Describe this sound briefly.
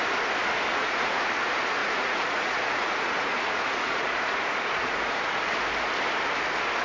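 A large audience applauding steadily, a dense, even clapping, heard on an old cassette-tape recording.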